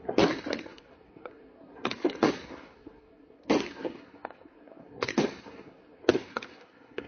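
Consumer fireworks battery (cake) firing shot after shot into the sky: about seven sharp bangs at uneven spacing of roughly a second, each followed by a short trailing crackle.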